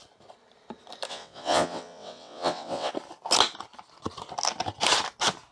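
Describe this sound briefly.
Small cardboard boxes and a clear plastic tray of M.2 SSD packaging being opened and handled.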